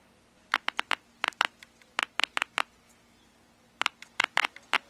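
The radio's small 2¾-inch, 12-ohm permanent-magnet speaker pops with sharp clicks as a test lead is tapped on and off its terminal, in quick bunches of three to five. Each click shows the speaker coil and cone are working.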